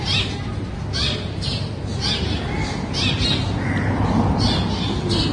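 Small birds chirping, short high calls repeating about twice a second.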